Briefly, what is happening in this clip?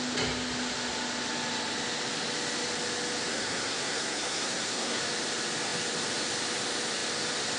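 Plastic injection moulding machine running with a steady loud hum and hiss.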